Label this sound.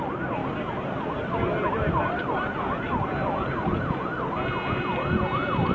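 siren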